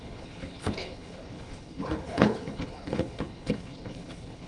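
Eating sounds from a person eating soft pork head adobo by hand: chewing and smacking with scattered short clicks, the loudest about two and a half seconds in.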